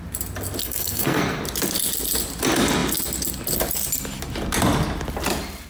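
A bunch of keys jangling and clicking in a door lock as the door is unlocked, with several sharp metallic clicks in clusters.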